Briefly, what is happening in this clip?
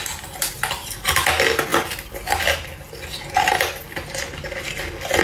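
Carbonated ice bitten and chewed close to the microphone: dense, crackly crunching in several bouts, with brief lulls between bites.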